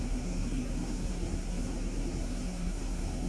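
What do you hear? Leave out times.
Car driving along at a steady pace: a constant low rumble of engine and tyres on the road.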